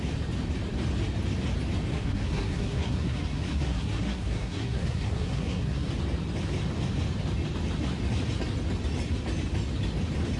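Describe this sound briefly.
Freight train cars rolling past close by (covered hoppers, a boxcar and tank cars), a steady low noise of steel wheels on the rails, even throughout.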